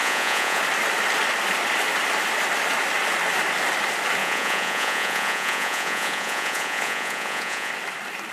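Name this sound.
applause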